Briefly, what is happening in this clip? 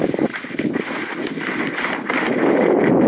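Wind rushing over a phone's microphone while skiing.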